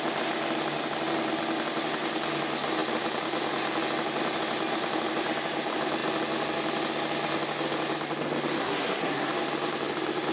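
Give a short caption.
Kawasaki KR500 square-four two-stroke racing engine running steadily on its stand with an even note and no revving.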